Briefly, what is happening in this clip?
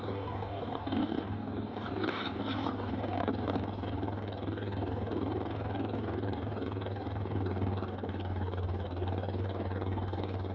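Engine of a Stels 800D quad bike running during a ride: a steady low drone.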